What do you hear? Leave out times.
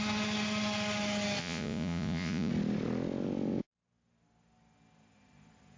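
Racing scooter engine at full throttle, held at a steady high pitch as it runs down the drag strip.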